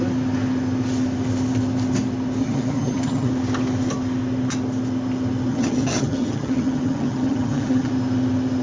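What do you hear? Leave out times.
Daewoo washing machine running.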